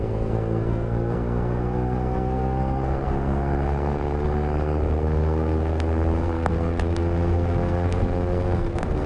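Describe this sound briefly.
Motorcycle engine under way.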